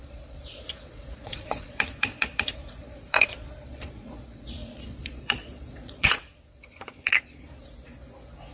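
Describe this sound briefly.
Knife chopping on a wooden board.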